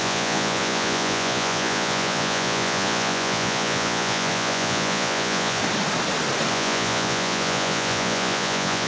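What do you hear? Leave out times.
Shallow rocky river rushing over small rapids.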